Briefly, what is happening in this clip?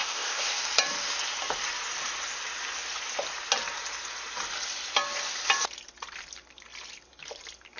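Tomato sauce, sausage and pasta sizzling in a hot stainless steel pot while a wooden spoon stirs them, with a few knocks of the spoon against the pot.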